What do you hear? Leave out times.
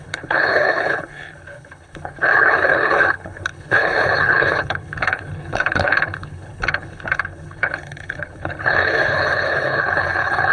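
Bicycle riding noise picked up by a handlebar-mounted camera.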